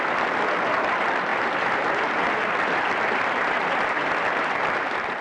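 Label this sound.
applause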